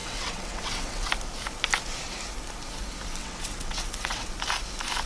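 A lump of ochre pigment scraped across a rough rock face, drawing an outline: a series of short, dry scratches at irregular intervals.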